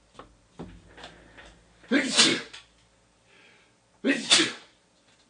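A man sneezing twice, about two seconds apart, each a short loud burst; light clicks of trading cards being handled come just before.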